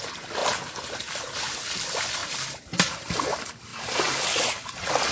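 Splashing and sloshing of shallow muddy water as bare feet and hands move through it, coming in uneven swells, with a sharp click about two and a half seconds in.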